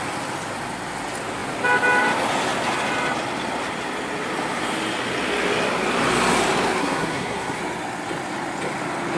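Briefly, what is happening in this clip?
Road traffic noise with vehicle horns honking.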